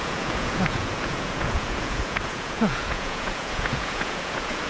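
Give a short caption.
Wind buffeting the microphone: a steady rushing hiss.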